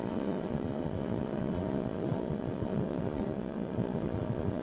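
Steady low mechanical rumble with a constant hum running under it.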